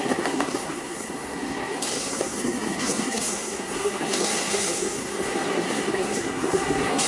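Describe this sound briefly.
Four GE P42 diesel locomotives approach with a deep engine rumble that grows louder.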